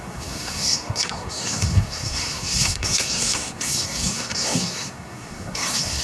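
A name being written out in a series of short, scratchy hissing strokes, with a few sharp clicks between them.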